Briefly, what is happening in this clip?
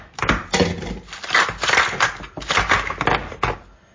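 Irregular clatter and knocks of kitchen items being handled and set down on a counter while iced coffee is prepared, in quick runs broken by brief pauses.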